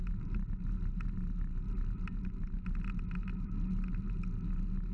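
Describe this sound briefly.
Steady wind rumble on a handlebar-mounted camera's microphone as a road bike rolls along, with tyre and road noise underneath.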